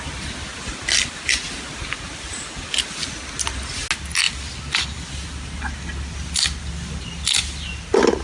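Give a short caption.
Knife cutting raw peeled cassava root into chunks by hand.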